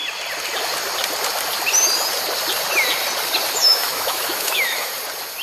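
Running stream water, a steady rushing babble, with birds chirping over it in several short falling chirps. The sound fades out toward the end.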